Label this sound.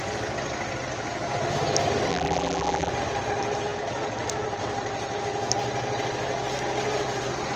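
motorcycle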